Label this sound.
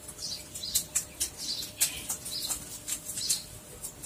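bird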